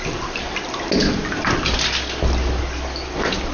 caprauna, fereira, water & steps in tunnel
soundmap international: social ambiences/ listen to the people in & outdoor topographic field recordings